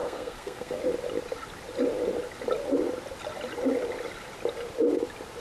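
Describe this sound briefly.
Muffled underwater sound of a snorkeler breathing through a snorkel, with water gurgling in the tube.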